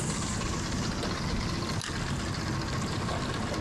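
Small boat's outboard motor running steadily as the boat moves along, with a single sharp click about two seconds in.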